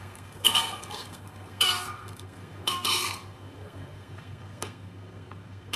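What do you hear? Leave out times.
Metal spatula knocking and scraping against a metal wok while turning mushrooms. About ten sharp clanks, each with a short metallic ring, come in irregular clusters.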